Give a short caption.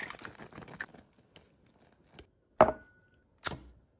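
Short rustling and handling sounds of food prep.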